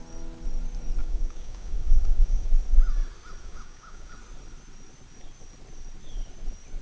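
Outdoor morning ambience: a bird gives four short calls in quick succession about two and a half seconds in, over a faint, evenly pulsing high chirp and a low rumble on the microphone.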